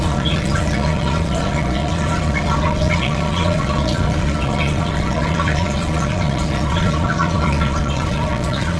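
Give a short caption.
Aquarium filter running: water trickling and dripping steadily, with many small drips, over a low, steady electric hum.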